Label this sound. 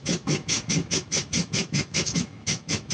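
marker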